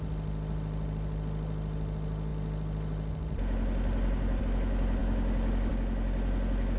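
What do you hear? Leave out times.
Motor cruiser's engine running steadily with an even, unchanging hum.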